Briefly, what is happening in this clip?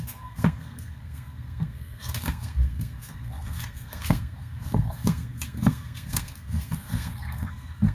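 Small dogs' claws and paws clicking and scrabbling on a hardwood floor as they wrestle, in quiet, scattered ticks at irregular times over a faint low room hum.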